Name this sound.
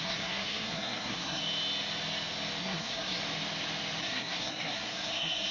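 CNC router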